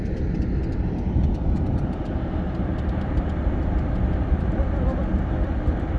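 Diesel rail crane running as it hoists a railway wheelset: a steady low rumble, with rapid light ticking that fades out about four and a half seconds in.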